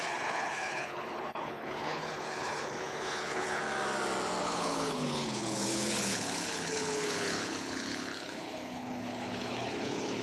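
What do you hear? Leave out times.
Outboard engines of race boats running hard, several at once.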